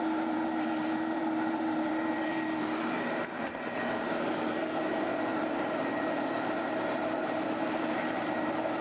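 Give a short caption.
Vacuum cleaner running steadily, a motor whine over a rush of air.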